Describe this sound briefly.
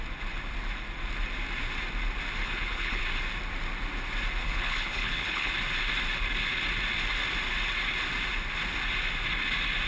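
Land yacht sailing across a dry lakebed: wind rushing over the camera microphone with a low rumble from the wheels rolling on the hard sand.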